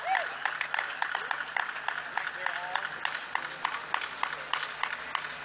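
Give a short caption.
Steady hand clapping close to the microphone.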